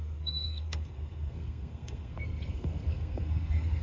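Tata Ace hazard-light warning beeper giving short high beeps about every three quarters of a second, the last one under a second in, after which the four-way signal is switched off. A steady low hum and a few light clicks go on underneath.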